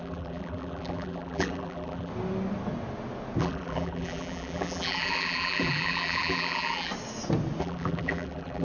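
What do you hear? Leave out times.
Amera Seiki MC-1624 vertical machining center doing tool changes: clunks and clicks of the tool changer and spindle over the machine's steady hum.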